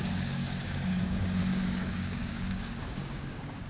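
A 40 hp outboard motor running steadily, driving the boat along, with water and wind noise around it. The level eases slightly about three seconds in.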